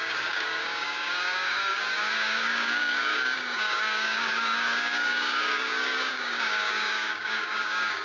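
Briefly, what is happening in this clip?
Peugeot 306 rally car's four-cylinder engine heard from inside the cabin at full stage pace, revving up through the gears with a drop in pitch at each shift.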